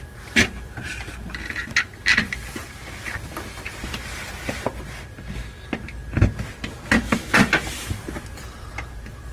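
Scattered light clicks and knocks of hands and a screwdriver working a plastic wall plate, with the loudest a quick cluster of knocks about seven and a half seconds in.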